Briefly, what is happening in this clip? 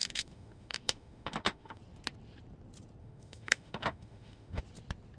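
Hand-twisted pepper mill grinding peppercorns.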